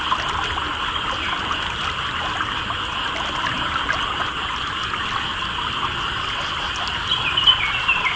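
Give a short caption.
Rice-paddy ambience: water trickling and dribbling through the paddy with a steady background chorus of frogs and insects. Small birds call over it.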